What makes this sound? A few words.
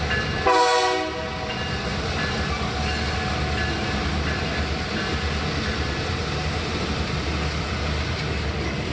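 freight train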